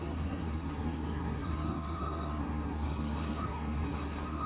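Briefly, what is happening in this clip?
Heavy diesel engines of a Mack LE front-loader garbage truck and a wheel loader running at a leaf pile.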